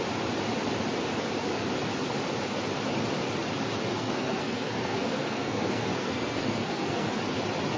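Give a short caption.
Small waterfall pouring and splashing over rocks into a pool: a steady, even rush of water.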